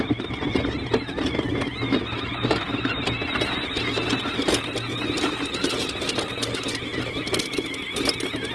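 Battery-powered ride-on toy ATV driving through shallow meltwater. Its electric drive motors whine steadily, and water splashes and sloshes around the wheels, with small clicks and knocks from the rough ride.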